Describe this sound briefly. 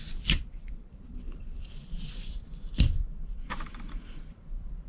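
Case Folding Hunter pocket knife being opened by hand.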